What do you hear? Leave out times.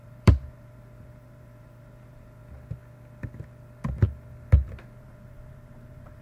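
Computer keyboard and mouse clicked a handful of times while deleting a line of code.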